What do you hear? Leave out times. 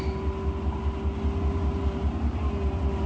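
Hitachi EX220LC excavator's diesel engine running hard with a deep throb while the machine tracks up steel ramps onto a lowbed trailer, a steady whine riding over it that breaks off now and then. Sharp metallic clanks come at irregular intervals as the steel tracks strike the ramps and trailer deck.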